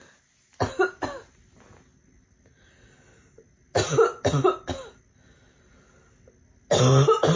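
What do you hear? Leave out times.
A girl's barking cough in a coughing fit.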